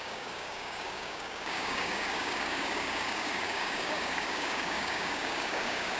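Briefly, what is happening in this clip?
Shallow mountain creek running over cobbles.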